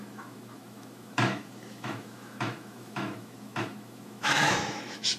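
Kitchen cabinet door being bumped and handled by a toddler: a run of soft knocks roughly every half second, then a louder scuffing clatter and two quick clicks near the end.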